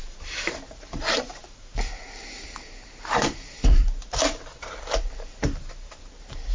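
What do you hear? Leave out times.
Box cutter slicing and tearing through the shrink wrap and sealed packaging of a trading-card box, with rustling and scraping.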